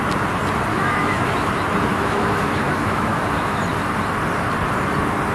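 Steady outdoor background noise with no clear source, and a few faint bird chirps near the end.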